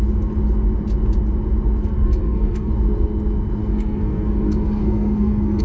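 Jet airliner cabin noise after landing: the steady low rumble of the engines and airframe with a constant hum, and a few light clicks and rattles.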